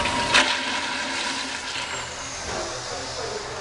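Older Kohler Wellcomme toilet flushing: water rushing steadily through the bowl, with one sharp click about half a second in.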